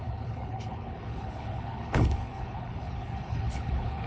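A single sharp knock about two seconds in, over a steady low background rumble.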